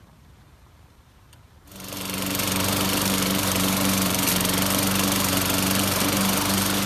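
Walk-behind rotary lawn mower's small engine running steadily at a constant speed while cutting long grass. It starts suddenly about one and a half seconds in, after a faint hum.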